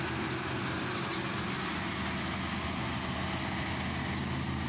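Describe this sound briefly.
A vehicle engine running steadily: a constant low hum under even road or wind noise.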